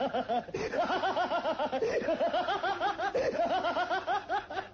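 Continuous laughter, a long run of quick pitched 'heh-heh' pulses at about five a second, breaking off briefly about half a second in and again near the end.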